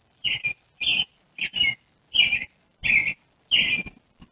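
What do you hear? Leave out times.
A kitten mewing.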